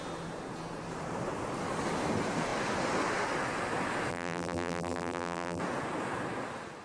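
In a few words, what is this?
wind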